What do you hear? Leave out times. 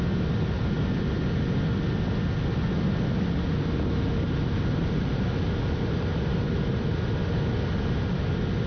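Steady low rumbling noise with a few faint steady tones above it and no distinct events.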